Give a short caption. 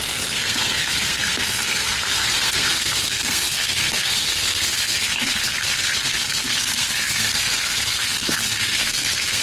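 Meat frying in hot oil in a kazan over a wood fire, stirred with a metal skimmer.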